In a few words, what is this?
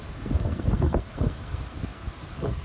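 wind noise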